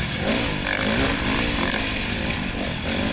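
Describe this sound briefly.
Enduro motorcycle engine being ridden hard, its pitch rising and falling as the throttle opens and closes, with a few sharp knocks along the way.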